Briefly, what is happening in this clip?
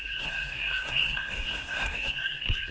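Dense night chorus of many coquí frogs, their overlapping two-note "co-kee" calls forming a steady din.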